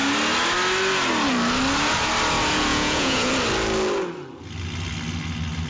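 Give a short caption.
Supercharged LSA V8 of a heavily modified Cadillac CTS-V at full-throttle drag-strip acceleration, pitch climbing through each gear and dropping back at every upshift. Heard over several edited runs, two of them starting from a low rumble at the line before the launch.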